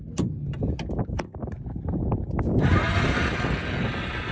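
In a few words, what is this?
anchor windlass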